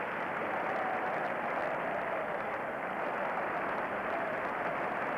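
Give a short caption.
Large football crowd on the terraces making a loud, steady noise of many voices together, their reaction to a near miss in the goalmouth.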